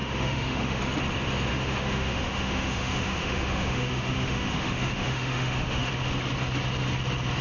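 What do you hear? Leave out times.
Diesel-hauled passenger train running slowly, heard from an open coach window: a steady low engine drone mixed with wheel and track noise, and a faint high whine that slowly rises in pitch.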